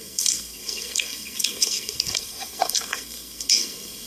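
Close-miked wet mouth sounds of eating sticky ambuyat (sago starch paste): irregular lip smacks and sharp clicks, the loudest a little before three and a half seconds in.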